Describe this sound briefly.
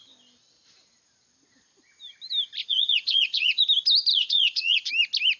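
Curió (chestnut-bellied seed finch) singing close by, after a few soft high notes.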